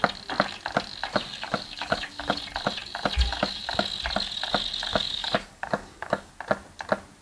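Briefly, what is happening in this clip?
Homemade tin-can Stirling engine running over a candle.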